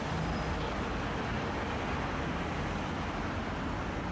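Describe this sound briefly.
A steady rumbling background noise.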